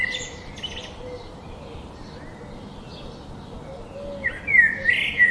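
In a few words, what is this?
bird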